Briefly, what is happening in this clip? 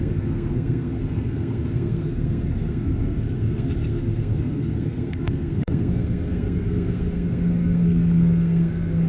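Boeing 737-800's CFM56-7B jet engines heard from inside the cabin while the airliner taxis: a steady low rumble with a constant hum.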